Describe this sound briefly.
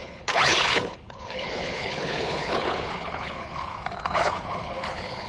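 Arrma Outcast 8S brushless RC truck driven in repeated bursts of throttle. The motor and drivetrain whine rises and falls with each burst, along with tyre noise on concrete.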